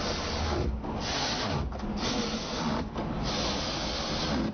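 Cordless ratchet running in short bursts, about four runs of roughly a second each with brief pauses, driving small 10 mm bolts home.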